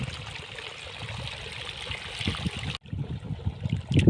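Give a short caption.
Muddy water trickling and running down a small earthen channel, a steady splashing hiss with uneven low thumps.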